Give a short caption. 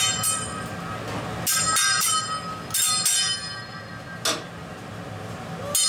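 Hibachi chef's steel spatula and fork clanging against each other and the griddle in a showy rhythm.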